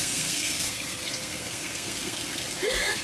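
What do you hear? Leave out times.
Kitchen sink faucet running steadily, a stream of water splashing into the basin.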